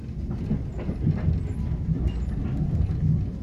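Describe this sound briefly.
Steam-hauled railway carriage rolling along the track, heard from on board: a steady low rumble with a few short clanks and knocks.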